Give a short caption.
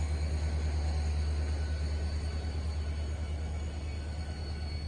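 Freight train passing, led by EMD SD40-2 diesel locomotives: a loud, steady deep rumble of the diesel engines and the train rolling on the rails.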